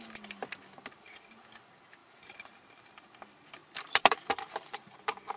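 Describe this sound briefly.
Metal hand tools and engine parts clinking and scraping on a Mobylette moped engine as its bracket is fitted and a nut is turned down with a nut driver: irregular sharp clicks and clinks.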